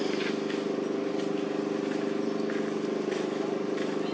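A steady motor drone, like an engine running at an even speed, with a few faint brief rustles.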